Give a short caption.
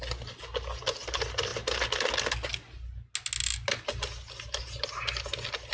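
Small Phillips screwdriver turning screws out of a laptop's bottom case: a run of small clicks and scratches.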